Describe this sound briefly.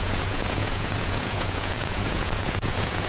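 Steady crackly hiss with a low hum and scattered faint clicks and pops, an old-film style surface-noise effect.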